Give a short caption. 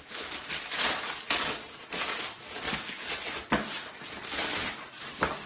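Packaging being handled.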